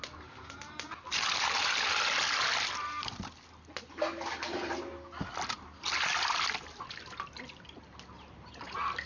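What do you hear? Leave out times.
Water splashing and trickling as raw chicken wings are rubbed and rinsed by hand in a metal basin, with small repeated splashes and drips.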